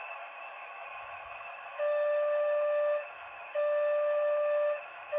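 Onboard sound unit of a garden-railway model diesel locomotive, played through its small speaker: a steady hissing engine-idle background, then three loud single-pitched horn blasts of about a second each, starting about one and a half seconds in.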